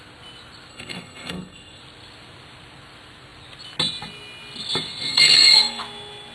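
Round wire grate being set into a steel burn pan made from a cut-down propane tank: light metal clinks, then a loud clank as it drops to the bottom, and the tank's steel shell rings on afterwards.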